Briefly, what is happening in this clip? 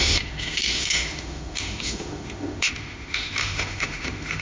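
Blue plastic tape being pulled off, cut and wrapped around a metal dagger scabbard: a string of short scratchy rips and snips, irregular in spacing and strength.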